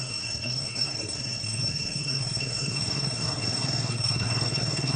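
Steady high-pitched insect drone, typical of cicadas in a tropical forest, sounding as two unbroken whining tones. Underneath is a low, rapidly pulsing hum that grows louder about three and a half seconds in.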